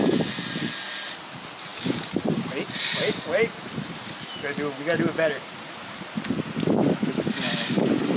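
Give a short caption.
CYMA AK-style electric airsoft rifle firing full-auto.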